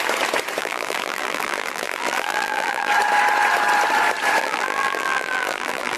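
Large audience applauding steadily, the clapping of many hands.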